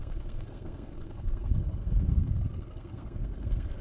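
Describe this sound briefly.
Small outboard motor on an inflatable boat idling with a steady low rumble, with a few irregular louder low thumps over it.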